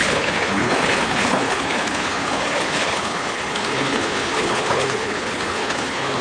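N-gauge model train coaches rolling around curved track, a steady rattling hiss of small wheels on the rails, with faint hall chatter behind.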